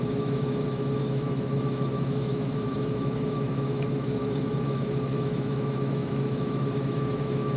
recording taken outside behind the Center for the Arts, by an air vent and water main on a wet and rainy day
Allentown, PA, USA, 9 December 2014, ~14:00